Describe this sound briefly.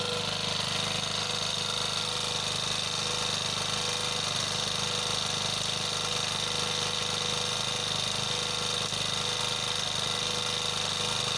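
Small petrol generator engine running steadily, with an unchanging pitch and level.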